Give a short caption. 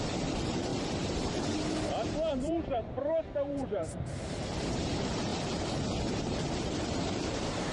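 Muddy floodwater rushing through a street, a steady loud rush of water.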